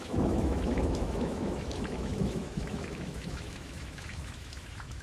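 Rain falling, with a low rumble of thunder that swells about half a second in and slowly fades away.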